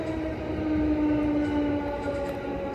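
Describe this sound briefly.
Electric commuter train heard from inside the carriage: the traction motor whine falls slowly and steadily in pitch as the train slows, over the rumble of wheels on rail.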